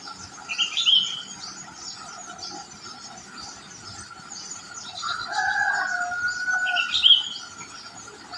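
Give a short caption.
Yellow-vented bulbul chirping at its nest.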